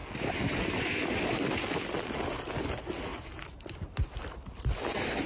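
Gloved hands rustling through moss and forest litter while picking mushrooms, with a couple of sharp ticks near the end.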